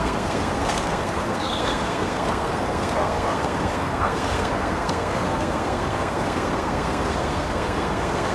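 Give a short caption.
Steady waterfront ambience: an even rush of wind and water, with a few faint, short high chirps.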